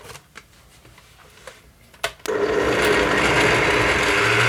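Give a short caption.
Kitchen blender making a smoothie: a few light clicks and knocks.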